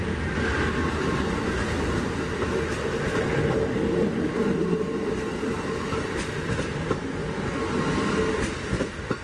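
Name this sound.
passenger train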